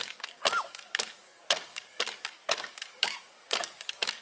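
Wooden dance sticks clacking in a steady rhythm, about two strikes a second, many of them quick double clacks.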